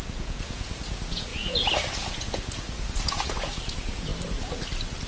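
Outdoor ambience: a steady low wind rumble with a few short bird chirps, about two seconds in and again near the end, and scattered faint clicks and rustles.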